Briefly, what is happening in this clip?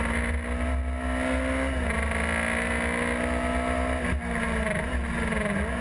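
Chevron B16 sports-racing car's engine at full racing speed, heard from inside the cockpit. Its pitch climbs under acceleration and drops sharply at each gear change, again and again.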